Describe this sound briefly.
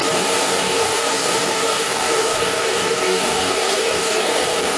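Automatic band-saw roll cutting machine running steadily: a continuous mechanical drone with a few held whining tones.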